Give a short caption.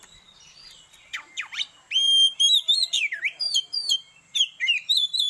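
Male oriental magpie-robin singing: loud phrases of sweeping whistles, chirps and rapid down-slurred trills, broken by short pauses.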